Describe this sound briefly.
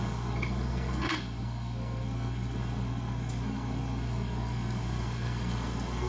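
SANY SY55C mini excavator's diesel engine running steadily as it digs mud, with scattered short sharp knocks and clanks from the working machine.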